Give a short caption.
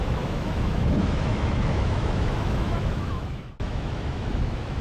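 Large waterfall rushing: a steady, even wash of falling-water noise.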